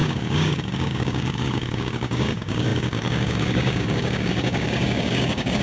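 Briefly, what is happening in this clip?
Monster truck engine running loud under throttle.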